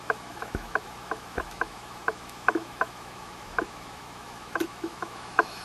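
Underwater sound picked up through the camera: irregular sharp clicks, about two or three a second, over a steady low hiss, with two low thumps about a second in.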